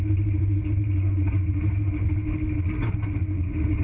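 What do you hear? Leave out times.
Vehicle driving at a steady speed on a dirt road.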